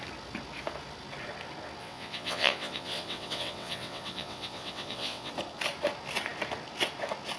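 Scissors cutting through a high-top sneaker's fabric upper: an irregular run of faint snips and crunchy clicks, several a second, with one louder snip about two and a half seconds in.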